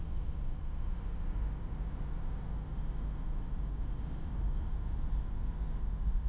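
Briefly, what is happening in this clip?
Inside the cabin of a BMW E46 320d driving at a steady pace: the four-cylinder diesel and the tyre and road noise make an even, low rumble.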